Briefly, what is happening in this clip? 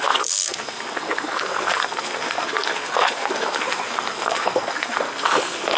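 Small waves lapping and slapping irregularly against a stone harbour wall.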